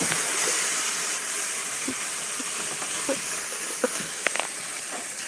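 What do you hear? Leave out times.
Grease fire burning in an open gas grill.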